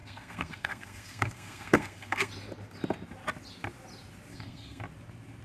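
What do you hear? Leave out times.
Kitten's claws scratching and scrabbling against a cardboard shoebox while a hand knocks the box: irregular scratches, taps and rustles.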